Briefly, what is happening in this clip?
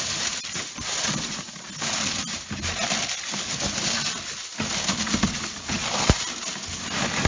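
Dry mustard seed pods and stalks crackling and crunching as gloved hands crush and break them apart, threshing out the seeds.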